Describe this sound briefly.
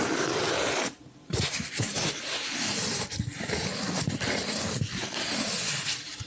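Phone cases rubbed and scraped against each other close to the microphone.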